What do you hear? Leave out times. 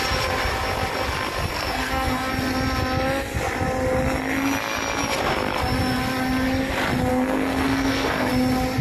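Radio-controlled model helicopter in flight.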